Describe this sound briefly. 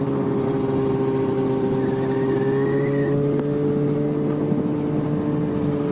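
Snowmobile engine running steadily under way, heard from aboard the machine.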